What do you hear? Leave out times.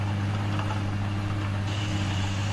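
Komatsu D51PX bulldozer's diesel engine running steadily.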